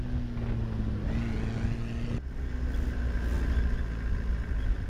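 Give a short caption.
Tractor engine running as the tractor drives along.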